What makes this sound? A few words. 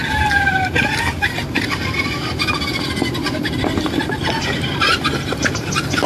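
outdoor ambience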